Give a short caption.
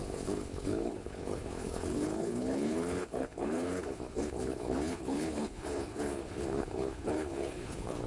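Dirt bike engine revving up and down again and again, its pitch rising and falling with the throttle.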